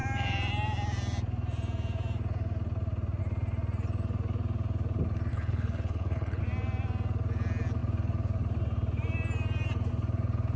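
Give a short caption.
Sheep bleating, a handful of separate calls.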